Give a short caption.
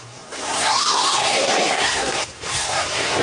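Tent door zipper pulled along its track in two long strokes.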